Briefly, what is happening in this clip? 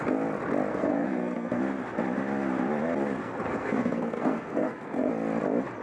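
KTM 300 XC-W's single-cylinder two-stroke engine being ridden off-road, its pitch rising and falling again and again with constant throttle changes.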